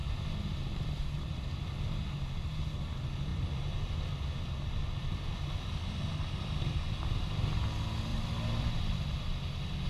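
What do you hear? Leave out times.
ATV engines running as a four-wheeler churns slowly through a water-filled mud hole.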